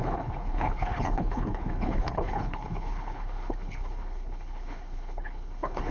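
Low rumble with scattered light knocks and rustles as a shotgun is handled and aimed through a car window, the loudest knock about two and a half seconds in.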